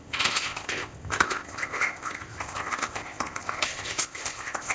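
Rustling and tearing of the printed wrapper being peeled off a Zuru 5 Surprise Mini Brands plastic capsule, with many small clicks and taps of hard plastic. There is a louder rustle about a third of a second in.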